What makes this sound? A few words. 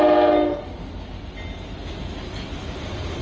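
freight train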